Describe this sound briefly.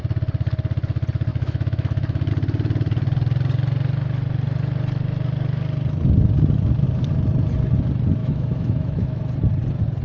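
Engine of a slow-moving vehicle running steadily: a low, even drone with a steady hum.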